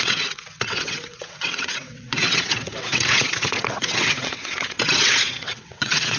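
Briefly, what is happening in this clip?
Small metal hand tool scraping and raking through gravelly soil and dry leaves.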